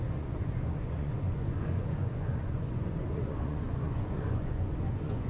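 Steady low hum of a Singapore MRT train standing at an underground station platform with its doors open. Station ambience with indistinct voices is heard over it.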